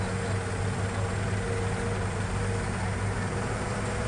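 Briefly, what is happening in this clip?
Hitachi hydraulic excavator's diesel engine running steadily under working load while it digs soil, with a few sharp clanks and knocks scattered through as the bucket works.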